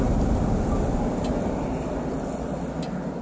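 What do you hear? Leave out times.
A vehicle passing on the road.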